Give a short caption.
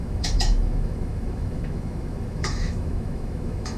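Metal kitchen tongs clicking against a metal stockpot while bones are fished out of the stock.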